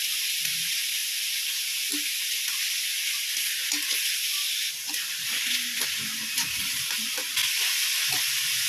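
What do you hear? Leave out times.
Marinated pork cubes sizzling as they pan-fry in oil in a wok, with metal tongs clicking against the pan now and then as the pieces are turned.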